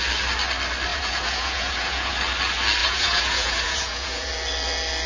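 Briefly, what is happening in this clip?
Electric nail drill whirring as it files down acrylic on a fingernail, its pitch wavering up and down as it is pressed against the nail.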